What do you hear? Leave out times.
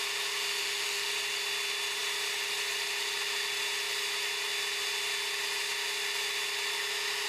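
Cylinder-head flow bench running steadily during a flow test, its motor drawing air through a ported Studebaker cylinder head's intake port past a partly opened valve.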